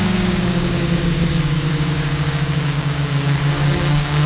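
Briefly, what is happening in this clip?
Diatone White Sheep quadcopter's four brushless motors with 10-inch propellers humming in flight, the pitch of the hum rising and falling as the throttle changes.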